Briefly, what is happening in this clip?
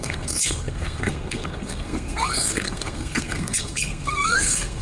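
Monkeys making a scattered series of short, high-pitched squeaks and chirps, some sliding up and some sliding down in pitch, with light scuffing steps on dry dirt.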